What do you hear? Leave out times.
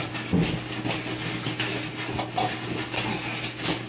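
Cats crunching dry kibble from small plates on the floor: irregular small crunches and clicks, over a steady low hum.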